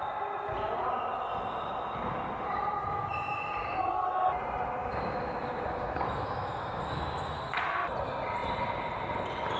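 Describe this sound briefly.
Basketball game sound: a ball bouncing on the court with players' voices calling out.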